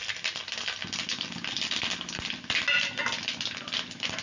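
Whole spices (cinnamon, cloves, star anise, fennel, cumin and cardamom) sizzling in hot oil in a kadai, with a steady crackle and many small sharp pops.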